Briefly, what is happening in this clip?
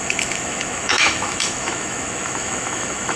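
A few sharp, scattered metallic clicks of steel armor scales and bolts being handled and lined up for bolting together, over a faint steady high hiss.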